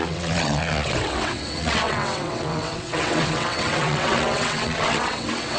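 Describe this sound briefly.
Align T-REX 700E electric RC helicopter with a CNC M1 main drive gear in flight: steady main-rotor blade sound with a high, even whine from the motor and drivetrain, its tone shifting as the helicopter moves about.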